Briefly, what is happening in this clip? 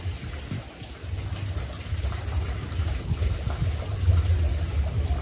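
Steady trickle of running water, with a low rumble underneath.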